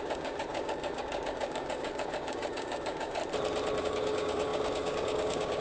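Computerized sewing machine stitching a quarter-inch seam through layered cotton strips, the needle running in a fast, steady rhythm. A little past halfway a steady hum joins in and the sound gets slightly louder.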